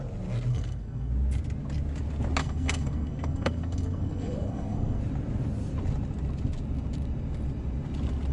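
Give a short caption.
Chevrolet Silverado pickup being driven, heard from inside the cab: a steady low road and engine rumble.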